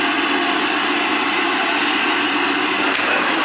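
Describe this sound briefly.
Steady loud background noise.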